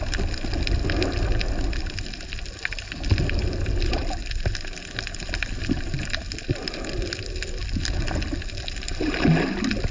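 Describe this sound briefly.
Water sloshing and gurgling, heard muffled through an underwater camera's housing, over a steady low rumble.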